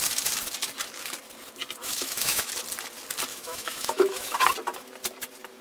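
Large sheets of paper rustling and crinkling as they are gathered up and folded, followed by a few scattered light clicks and knocks.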